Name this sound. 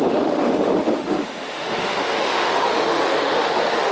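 ocean waves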